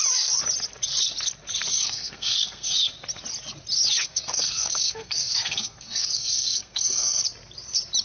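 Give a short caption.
Animal chirps and squeaks.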